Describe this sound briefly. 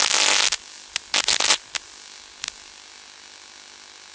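Static from an FPV quad's analog video link, as recorded by the goggles.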